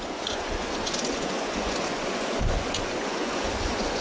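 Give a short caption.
Shallow mountain trout creek running over rocks, a steady even rushing of water.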